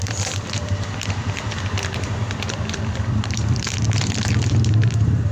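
Plastic bag crinkling and crackling as a hand squeezes and kneads the cornstarch inside it, over a low steady hum.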